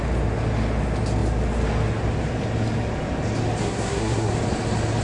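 Steady low machine hum: a deep, unchanging drone with no breaks.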